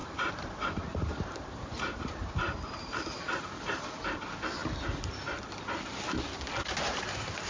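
A dog panting softly in quick, short breaths, about three a second.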